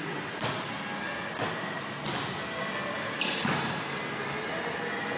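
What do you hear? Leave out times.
Volleyballs being hit and bouncing on a sport-court floor.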